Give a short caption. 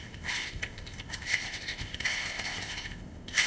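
The gears of a shimmed Krytac V2 airsoft gearbox.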